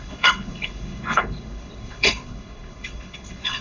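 A few light clinks of a metal spoon against ceramic bowls and plates, about one a second.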